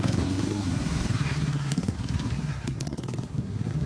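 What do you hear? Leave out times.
Speedway motorcycle's single-cylinder engine running with a rapid, rattling firing beat.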